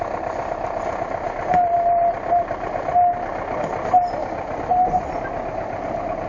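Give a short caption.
GAZ-66 army truck's V8 petrol engine running steadily as the truck drives over rough ground.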